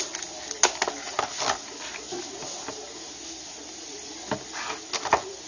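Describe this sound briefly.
Hard plastic earbud packaging being handled and pried apart as the earbuds and their cable are worked out of it: irregular clicks, knocks and crackles.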